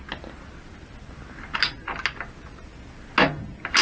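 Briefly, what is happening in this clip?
Sharp metallic clicks and clatter from a Triumph Bonneville four-speed gearbox worked by hand, as the selector is moved with a screwdriver and the shafts are turned to shift the gears back down to first. The clicks come singly and in quick runs.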